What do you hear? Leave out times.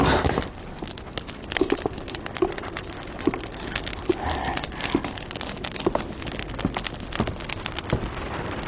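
Fire crackling in a fireplace as a paper bundle of banknotes burns, with scattered sharp pops throughout.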